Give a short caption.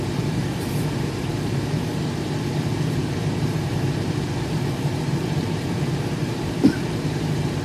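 A steady low hum, like room machinery or an appliance, runs unchanged under a faint background hiss.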